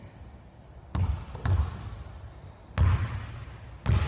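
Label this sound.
basketball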